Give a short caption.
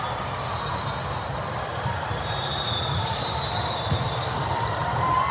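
Indoor volleyball rally: sneakers squeaking on the court and a few sharp hits on the ball over a steady hum of crowd chatter in the hall.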